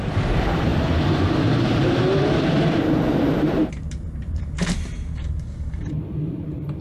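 A truck's drive wheel spinning on the rollers of a test stand, giving a steady rushing tyre-and-roller noise with a faint rising whine. The noise drops off abruptly about three and a half seconds in, leaving a lower hum, and a short sharp noise comes about a second later.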